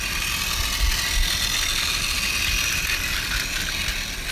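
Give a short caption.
Plarail battery-powered toy train running on plastic track: a steady whir of its small motor and gears with light, rapid clicking.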